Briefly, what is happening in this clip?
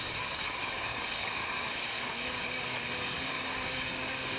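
500cc open-class micro sprint car's engine running hard at racing speed, heard on board over loud wind rush.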